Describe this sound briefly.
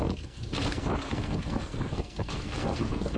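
Wind buffeting a chest-mounted action camera's microphone while a Trek Roscoe 8 mountain bike rides fast down a dirt trail, mixed with tyre rumble and clicks and rattles from the bike over rough ground. The rush drops out briefly a few times.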